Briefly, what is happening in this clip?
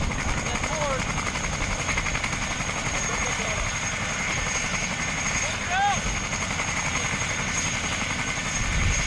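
A CH-47 Chinook tandem-rotor helicopter hovers close overhead.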